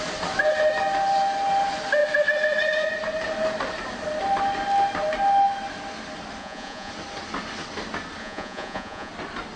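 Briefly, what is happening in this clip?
A steam-hauled passenger train running by with a steady hiss and rumble of steam and wheels.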